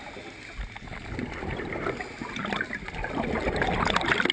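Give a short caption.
Scuba regulator exhalations underwater.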